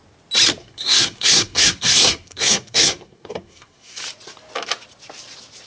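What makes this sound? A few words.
cordless drill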